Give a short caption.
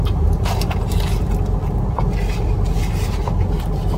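A person chewing and biting into a grilled chicken sandwich, with its foil wrapper crinkling in several short bursts. A steady low hum sits underneath, inside a car.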